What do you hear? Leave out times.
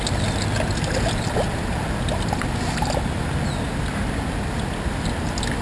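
Kayak drifting on calm water: a steady low rumble with a few faint clicks and taps.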